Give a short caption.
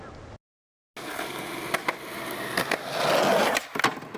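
Skateboard tries at a wooden grind box with a metal edge, shown in three cut-together takes. Wheels roll on concrete, the tail pops with sharp clacks, the trucks grind along the box's metal edge, and the board slaps down on landing.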